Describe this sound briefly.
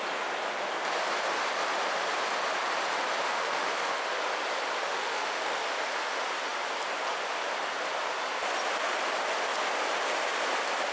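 Shallow river rushing over rocks and stones: a steady rush of water that steps abruptly a little quieter or louder a few times.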